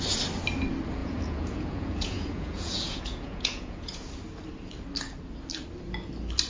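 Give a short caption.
Wooden chopsticks clicking and scraping against a porcelain bowl as food is shovelled from it into the mouth, with eating noises. Short sharp clicks come irregularly throughout.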